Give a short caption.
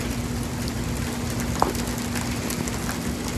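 Sleet falling.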